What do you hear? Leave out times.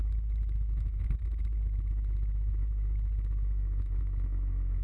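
Suzuki Burgman 650 scooter's parallel-twin engine running under a heavy low rumble.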